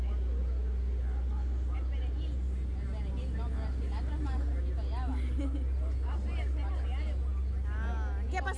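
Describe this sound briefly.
People talking over a loud, steady low rumble from a vehicle engine running nearby.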